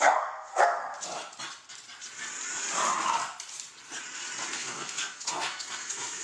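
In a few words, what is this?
dog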